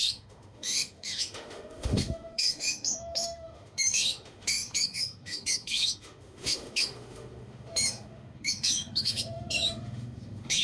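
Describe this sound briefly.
Rosy-faced lovebirds chirping and squawking, many short sharp high calls in quick runs with brief pauses between.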